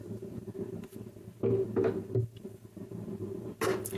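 Mostly quiet, with three faint short knocks about halfway through and one more near the end: handling noise from the camera moving inside an acoustic guitar's hollow body.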